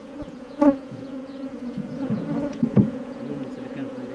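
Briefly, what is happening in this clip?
A mass of honeybees buzzing around open hives: a steady hum, broken by a few sharp knocks.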